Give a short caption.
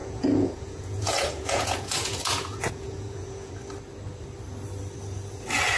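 Eggs tapped and cracked against a mixing bowl.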